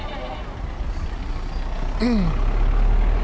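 City street traffic, a low rumble of passing vehicles that grows louder about one and a half seconds in, with a brief falling voice just after.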